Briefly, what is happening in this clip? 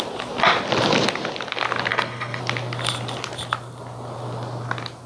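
Plastic bag crinkling and rustling, with foam packing peanuts shifting, as a bagged acrylic overflow box is handled in its shipping carton.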